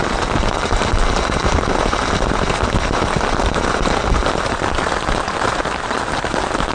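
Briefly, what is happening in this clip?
Heavy rain falling steadily: an even hiss with many sharp single drops striking a camping tarp and tent fly.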